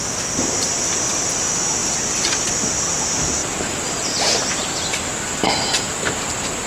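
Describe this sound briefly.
Steady high-pitched chirring of insects such as crickets or cicadas.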